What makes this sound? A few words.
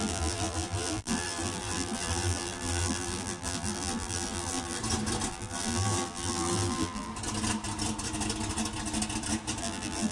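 car engine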